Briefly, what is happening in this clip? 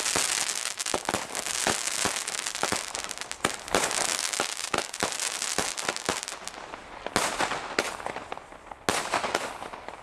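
A linked compound of firework batteries firing continuously.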